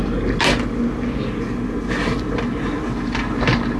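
A single sharp click about half a second in, then near-silent room tone with a few faint ticks near the end.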